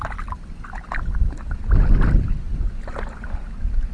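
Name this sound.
water splashing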